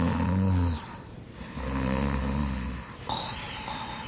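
A sleeping bulldog snoring: two long, low snores, the second after a short pause, with a brief click near the end.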